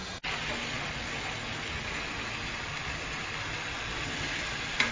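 Spice masala sizzling steadily as it fries in oil in a pan, with one sharp click near the end. The sound cuts out briefly about half a second in.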